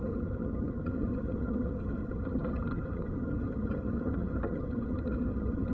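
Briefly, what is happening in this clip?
Hybrid eBike riding along a gravel-surfaced towpath: a steady rumble of tyres on the gravel.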